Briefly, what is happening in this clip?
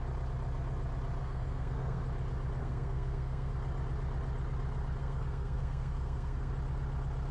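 Light aircraft's engine and propeller idling steadily on the ground, heard loud from inside the cabin.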